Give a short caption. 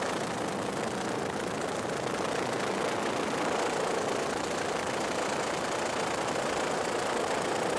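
Helicopter heard from inside the cabin in flight: a loud, steady rush of turbine and rotor noise.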